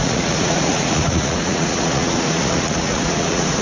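Steady wash of surf breaking on a beach, mixed with wind on the microphone, over a low steady hum.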